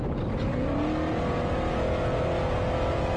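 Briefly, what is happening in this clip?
Ford Ranger race truck's LS3 V8 race engine running hard, heard from inside the cab, its pitch climbing several times, over a loud steady rush of road noise on rough desert dirt.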